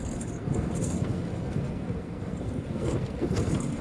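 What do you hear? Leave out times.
Interior sound of a Mitsubishi Pajero Mini kei 4x4 driving slowly over a rutted, snow-covered dirt road: a steady low engine and tyre rumble.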